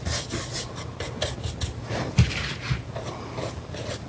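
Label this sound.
paintbrush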